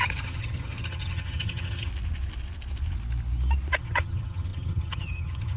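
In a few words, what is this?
duck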